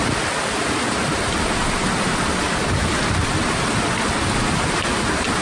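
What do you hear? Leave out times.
Shallow mountain creek running over rocks.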